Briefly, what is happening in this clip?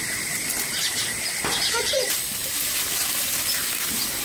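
Dry straw rustling and crackling as it is gathered, twisted and pressed into a coil by hand.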